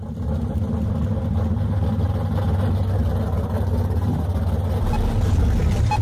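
Car engine running with a loud, steady, deep rumble. From about four and a half seconds in, a short beep sounds about once a second.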